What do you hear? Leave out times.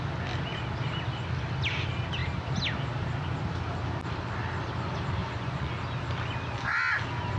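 Crow cawing.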